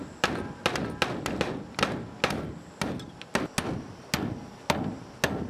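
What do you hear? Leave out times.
Work on timber.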